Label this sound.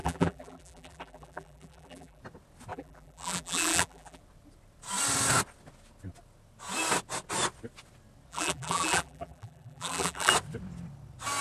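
cordless drill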